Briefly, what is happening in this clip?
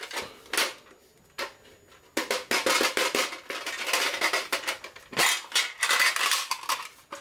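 Metal pencil box being handled by hand: tin lids opening and snapping shut, with metal clattering and clicking.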